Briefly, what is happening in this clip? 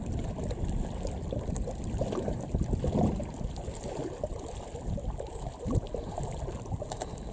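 Wind buffeting the microphone.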